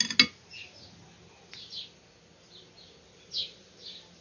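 A metal spoon clinks a few times against a cut-glass bowl just after the start. Then faint bird chirps follow, short and falling in pitch, repeating every second or so.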